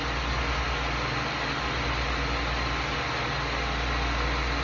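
Steady background noise: a low hum with an even hiss over it, with no distinct knocks or events.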